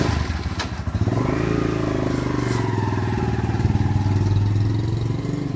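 Small chopper-style motorcycle's engine running as the bike pulls away, its pitch rising about a second in and then holding steady.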